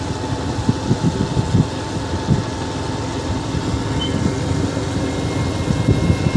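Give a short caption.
Bajaj Platina motorcycle's single-cylinder engine running steadily while riding along a road, with low fluttering road and wind noise.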